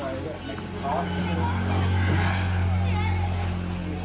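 Truck engine running with a steady low hum that swells slightly in the middle, with faint voices underneath.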